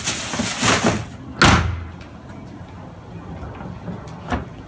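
A plastic bin bag rustling as it goes into a plastic wheelie bin, then the bin's plastic lid slamming shut with one loud thud about one and a half seconds in. A lighter knock follows near the end.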